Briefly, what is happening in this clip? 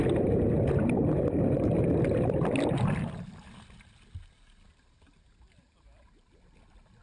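A camera in a waterproof housing dropped from above hits the spring water with a splash.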